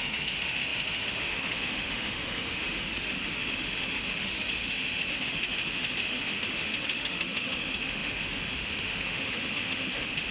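Freight train passing a grade crossing, picked up by a trackside webcam microphone: a steady rumble and hiss with wheels clicking over the rail joints. The clicks are thickest about seven to nine seconds in.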